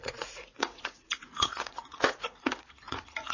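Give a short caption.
Close-miked ASMR chewing and biting of dakbokkeumtang, spicy braised chicken with beef small and large intestines (gopchang and daechang): wet mouth sounds made of many short clicks.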